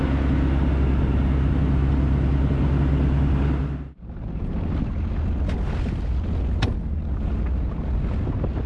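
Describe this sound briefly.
Small fishing boat's engine running steadily under way, a deep even drone.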